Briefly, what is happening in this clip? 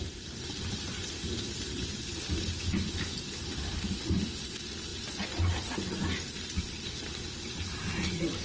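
Slices of queso de rancho sizzling steadily in a little oil in a frying pan, with a few scattered knocks and clatters of kitchen handling over it.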